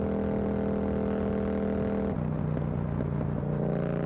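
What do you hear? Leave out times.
Yamaha XSR700's parallel-twin engine running through an Akrapovic carbon full exhaust with the dB killer removed, heard from the rider's seat at highway speed.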